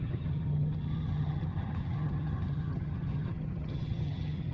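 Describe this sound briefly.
Motorcycle riding at a steady cruise: constant low engine and road rumble with heavy wind buffeting on the microphone.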